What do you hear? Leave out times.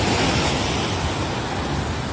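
Sea surf breaking on a beach.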